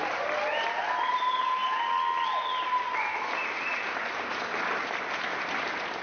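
Audience applauding, with a few high whoops and cheers gliding over the clapping. The applause fades out near the end.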